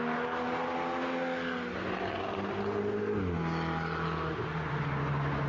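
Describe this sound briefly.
Track cars passing one after another at speed, engines revving hard and rising and falling in pitch through gear changes, first a Mitsubishi Lancer Evolution.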